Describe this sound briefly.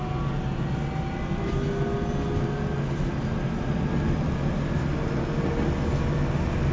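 373 series electric multiple unit running, heard from inside the car's end vestibule.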